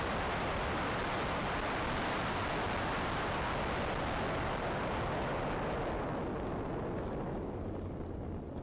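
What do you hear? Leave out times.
Loud wind buffeting on a motorcycle-mounted action camera's microphone at road speed, a dense rushing noise with no engine note standing out.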